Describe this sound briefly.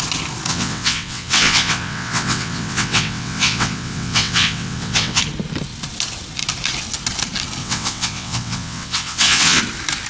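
Skateboard wheels rolling on concrete, broken by sharp clacks and slaps of the board being popped and landing. Several loud board slaps are scattered through, with smaller clicks between them.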